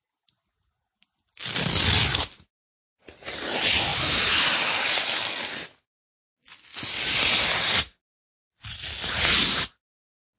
PAPRRip -gs-
Ripping, tearing paper
Recorded on t.bone EM-700 stereo pair microphones into Zoom H4n Pro Black.
paper, paper-rip, paper-tear, paper-tears, rip, ripping-paper, tear, ucs, universal-category-system